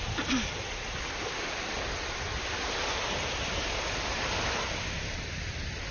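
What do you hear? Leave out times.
Small waves washing and breaking over a shallow sandy shore in a steady wash.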